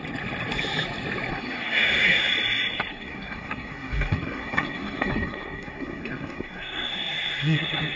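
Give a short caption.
Scuba diver breathing through a regulator, heard underwater.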